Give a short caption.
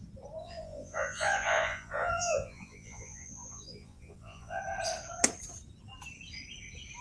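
A rooster crowing faintly several times.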